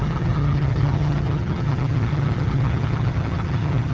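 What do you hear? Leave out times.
IMCA stock car's V8 engine running hard under racing load, heard loud from inside the cockpit.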